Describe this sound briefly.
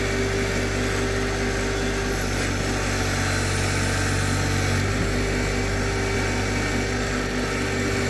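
John Deere 1025R compact tractor's three-cylinder diesel engine running steadily under light load while towing a lawn roller, heard close up from the operator's seat. A steady low drone with several held tones above it.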